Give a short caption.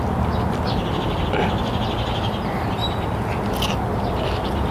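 Close-up chewing and lip-smacking of someone eating grilled chicken with his hands, a run of many short, wet clicks over a steady low hum.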